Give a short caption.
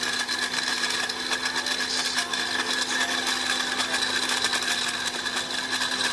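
Electric countertop blender motor switching on and running steadily, grinding lemon peel pieces in water into a pulp. It is a re-blend to crush the peel finer, and its hum creeps slightly higher in pitch as it runs.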